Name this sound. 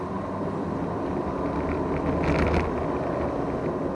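car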